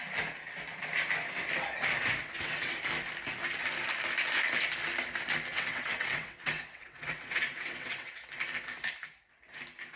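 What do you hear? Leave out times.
Small shower trim parts being handled.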